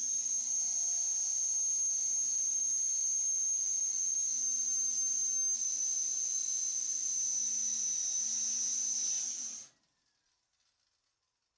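Hand-held electric drill drilling into metal, running at a steady speed with a high whine for about ten seconds, then stopping suddenly.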